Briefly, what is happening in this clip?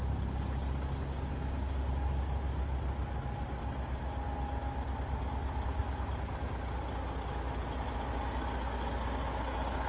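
Detroit Series 60 inline-six diesel in a Freightliner Coronado truck, idling steadily.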